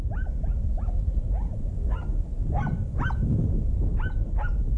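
Podengo hunting hounds giving tongue in short, high yelps, about ten of them at roughly two a second, as the pack works a rabbit's scent in the scrub. A steady low rumble lies underneath.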